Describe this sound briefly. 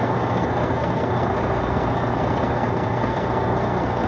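Detroit Diesel Series 60 diesel engine of an MCI D4000 coach, heard from the rear of the bus, running at a steady speed.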